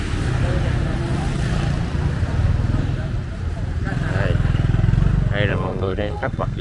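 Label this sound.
motorbike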